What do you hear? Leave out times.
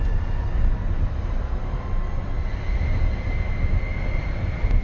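Electric drive motor of a Peterbilt Model 579 electric truck whining under way, heard inside the cab over a steady low road rumble.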